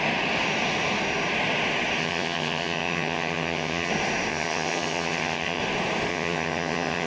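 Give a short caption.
Twin jet engines of a Swissair Airbus airliner at taxi power as it rolls past, a steady hiss and whine with a thin high tone.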